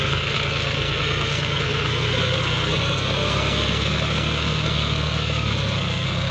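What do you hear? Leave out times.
John Deere 5036D tractor's three-cylinder diesel engine running steadily under load as it drags a tined implement through flooded paddy mud.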